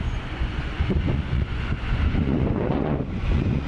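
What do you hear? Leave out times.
Boeing 757-200's twin Pratt & Whitney PW2037 turbofan engines at takeoff power as the jet climbs out just after liftoff: a loud, steady, deep rumble.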